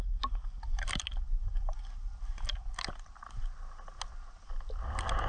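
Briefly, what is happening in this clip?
Audio from an action camera held underwater: a heavy, muffled low rumble of water against the waterproof housing, with scattered sharp clicks and knocks as the housing is handled.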